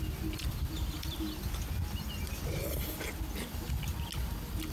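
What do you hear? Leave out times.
Close-up eating sounds: a spoon scraping and clicking against the inside of a young green coconut, with chewing and slurping of the soft coconut flesh. Several sharp clicks, over a steady low rumble.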